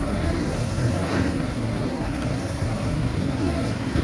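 Old metal lathe running with a steady hum as a hand-held turning tool is held against a spinning steel roller, with a brief scraping hiss about a second in.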